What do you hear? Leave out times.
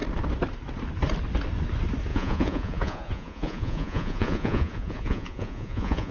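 Mountain bike ridden fast down rough, rooty singletrack: a steady rumble of tyres on the dirt with constant irregular clattering and knocking as the bike hits roots and rocks.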